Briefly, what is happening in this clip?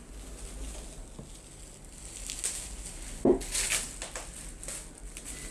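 Scattered light knocks and rubbing as a MacBook Pro laptop is handled and turned over on a wooden table, over quiet room tone.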